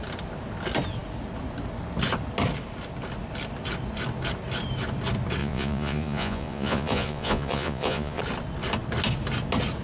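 Scattered clicks and knocks from a Volvo VNL semi's headlight housing being worked loose by hand. A few sharp ones come about one and two and a half seconds in, and a quicker string of them comes past the middle. A low steady hum runs underneath.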